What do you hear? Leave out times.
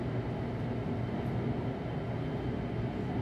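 Taipei Metro C321 train with GTO-VVVF traction running between stations, heard from inside the car: a steady rumble of wheels and running gear with a thin high whine from the traction equipment.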